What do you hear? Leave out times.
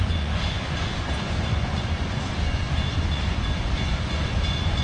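Coal train hopper cars rolling past on the rails: a steady low rumble, with a thin high-pitched squeal that comes and goes.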